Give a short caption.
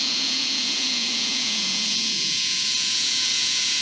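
Zip-line trolley pulleys whining along the steel cable, over a steady rush of wind; the whine slowly falls in pitch over the ride.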